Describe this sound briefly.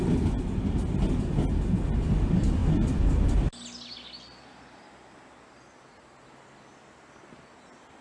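Model train running past on the layout.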